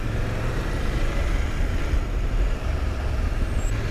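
Motorcycle engine running steadily on the move, with a heavy low wind rumble on the microphone.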